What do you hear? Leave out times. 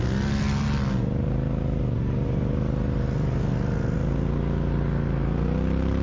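UTV engine running hard on the dunes.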